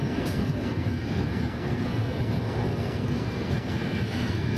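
Express train pulling out of a station and gathering speed, heard from on board: a loud, steady rumble of wheels on rails, with one sharp knock about half a second in.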